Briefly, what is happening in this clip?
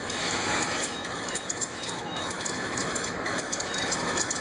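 Sinker EDM burning holes into a steel knife blade: flushing streams of dielectric fluid splashing over the blade and electrode, with a fine, continuous crackle of sparking.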